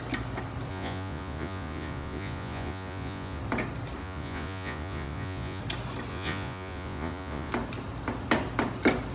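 Wooden spoon stirring melting cheese sauce in a saucepan, with scattered light knocks and scrapes of the spoon against the pan, more of them near the end.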